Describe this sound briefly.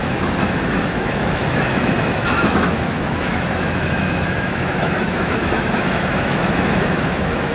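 Heavy diesel engines running steadily: the CAT 336F excavator working its hydraulics as it digs, and the Scania R730 truck idling. Scattered clatter and scraping of broken concrete rubble comes from the bucket in the pile.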